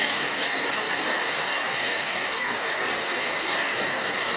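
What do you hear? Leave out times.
Night insect chorus: crickets trilling steadily over a constant hiss, with a fast high pulsing on top.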